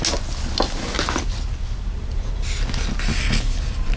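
Hands handling a first-aid grab bag: a few soft clicks and knocks in the first second and a half, then a rustle of fabric and plastic pouches, over a steady low hum.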